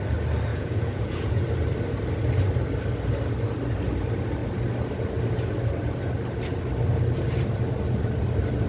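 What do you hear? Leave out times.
A motor running steadily with a low hum, with a few faint clicks and taps scattered through it.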